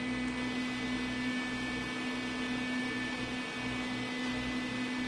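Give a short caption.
Steady electrical mains hum, an unchanging low buzz with no welding arc sounding.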